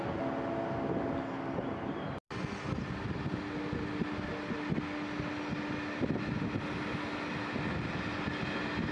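Two class 123 electric locomotives standing with their auxiliary machinery running before setting off: a steady mechanical hum with a held tone. The sound drops out briefly about two seconds in.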